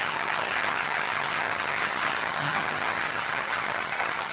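Audience applauding, steady throughout and easing off near the end.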